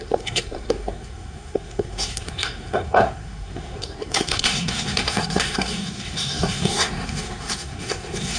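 Office paper rustling and crinkling as long paper petals are folded in half and pressed down, with scattered small clicks and taps and a sharper click a little over two and a half seconds in. The sound cuts off abruptly near the end.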